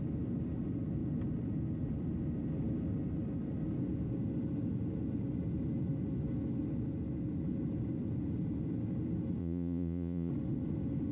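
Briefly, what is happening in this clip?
Jet engines and airflow of a Boeing 737 climbing after takeoff, heard inside the cabin over the wing: a deep, even rumble with a faint steady whine above it.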